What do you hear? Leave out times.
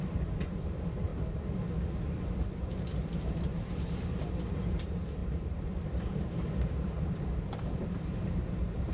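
Cabin noise inside a MAX double-decker Shinkansen train pulling into its terminus: a steady low rumble of wheels and running gear, with a few faint clicks.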